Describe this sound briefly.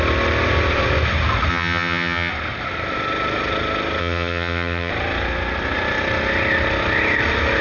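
Four-stroke rental kart engine revving up in three long pulls of rising pitch, each cut off sharply as the throttle is lifted.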